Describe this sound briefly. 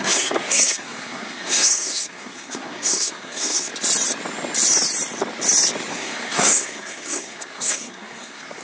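Short, irregular rasping strokes of a hand file or scraper on the aluminium port edge inside a Yamaha RX135 two-stroke cylinder, a scratchy hiss with each stroke and brief pauses between.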